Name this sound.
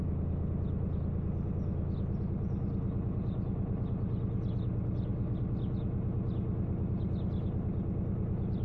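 boat engine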